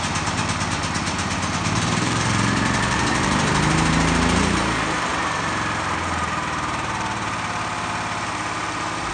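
DeWalt portable generator's engine running just after a cold start on choke, on its first run after a valve replacement. Its speed wavers from about one and a half to four and a half seconds in, then settles to a steady run.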